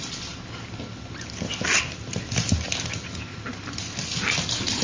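Newborn Yorkshire terrier puppy making a few short squeaks and mouth clicks while being fed from a syringe.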